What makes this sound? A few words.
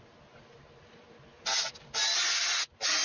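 power drill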